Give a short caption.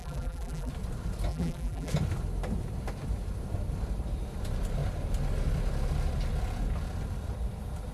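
A buggy being towed behind a Pajero TR4 on the move: a low road rumble that swells and eases, with scattered rattles and knocks.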